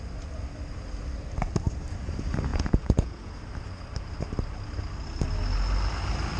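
Outdoor street rumble and wind noise on the microphone during a walk. Several sharp knocks come between about one and a half and three seconds in, and a low engine rumble swells near the end as the street and a motorcycle come close.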